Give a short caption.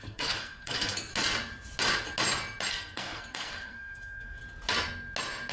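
Hammer striking a 5/16-inch steel rod clamped in a bench vise, bending it over into a belt stay.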